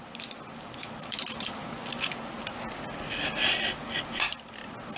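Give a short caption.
Craft knife drawn again and again along a steel ruler, scoring through thick layered card: a scratchy scrape with each stroke, taking several passes because the board is too thick to cut in one.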